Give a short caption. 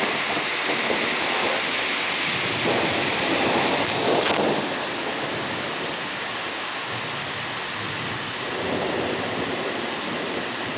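Steady rain falling through a thunderstorm, with thunder rumbling.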